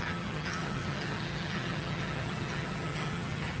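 Steady low background rumble with a few faint ticks.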